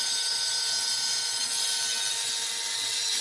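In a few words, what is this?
woodworking machine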